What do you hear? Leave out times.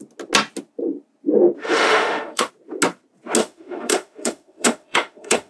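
Small magnetic balls snapping together with sharp clicks, some single and some in quick runs, broken by a few longer rattling clatters as strings of balls knock together.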